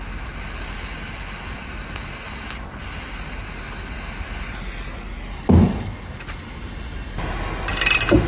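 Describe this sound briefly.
Handheld propane torch hissing steadily as it heats the aluminium secondary clutch to ease out a pressed-in roller pin.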